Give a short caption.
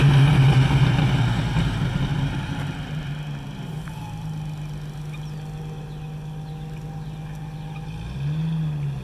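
1993 Jeep Wrangler with the 4.0 L straight-six driving past on a paved road.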